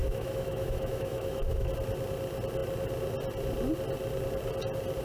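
Steady electrical hum in one high tone over faint room noise, with a few soft low bumps, the loudest a little under two seconds in.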